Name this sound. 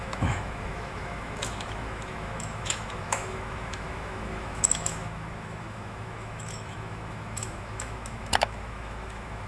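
chain and sprocket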